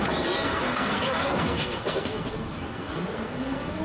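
Tram running along a city street, heard from inside the car: rolling noise on the rails with a few clicks, and a motor hum that rises steadily in pitch over the second half. A city bus runs alongside.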